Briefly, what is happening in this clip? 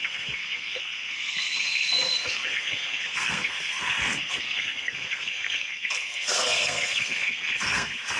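A brood of young chicks peeping continuously in a dense chorus, with a few louder single chirps standing out. Occasional knocks and rustles come through.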